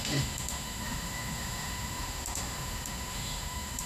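A handful of scattered computer mouse clicks, single and in quick pairs, over a steady low electrical hum with a faint steady whine.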